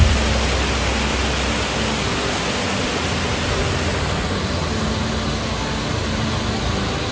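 Artificial waterfalls pouring down rock faces into a shallow pool, a steady rushing splash.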